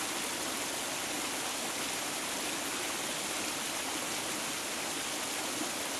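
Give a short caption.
Flowing stream water, a steady rush.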